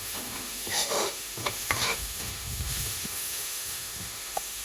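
Metal ladle stirring and scraping chicken pieces, tomato and onion around a wok, with a few louder scrapes, over a faint sizzle of frying as the chicken cooks in its own juices without added water.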